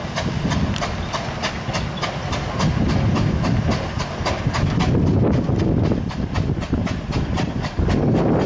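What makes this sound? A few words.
steam engine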